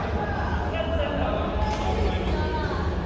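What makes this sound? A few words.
badminton shuttlecock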